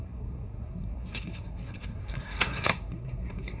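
Paper pages of a small handmade journal rustling and a needle and thread scratching through punched holes as a signature is hand-sewn: a few short, scratchy sounds between about one and three seconds in, over a faint low hum.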